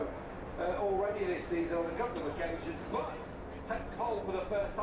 Silverstone Circuit, Towcester, UK - british motorcycle grand prix 2022 ... moto three ...
british motorccyle grand prix 2022 ... moto three qualifying two ... zoom h4n pro integral mics ... on mini tripod ...
East Midlands, England, United Kingdom, 6 August 2022, 13:00